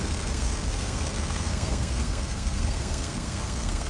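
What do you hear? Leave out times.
Heavy rain pelting a car's windshield and roof, heard from inside the moving car, over a steady low rumble of the car on the wet road.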